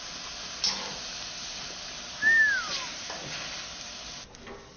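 Swordfish steaks sizzling on a gas grill while they are moved with metal tongs. A sharp click comes about a second in, and a short falling squeak sounds midway. The sizzle cuts off near the end.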